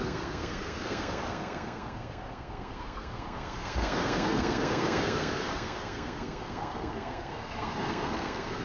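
Small waves washing onto a sand beach, a steady rush of surf with wind buffeting the microphone. The wash grows suddenly louder about three and a half seconds in and eases off a couple of seconds later.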